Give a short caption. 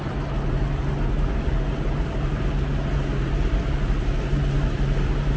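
Motorboat engine running steadily at cruising speed, a constant low drone.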